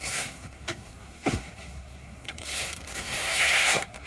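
Wooden cockpit table being pulled out and handled: a few light knocks, then a longer scraping rub with a rising and falling creak near the end.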